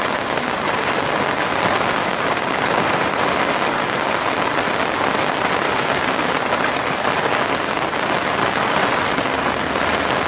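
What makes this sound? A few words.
rain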